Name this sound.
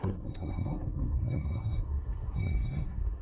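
reversing beeper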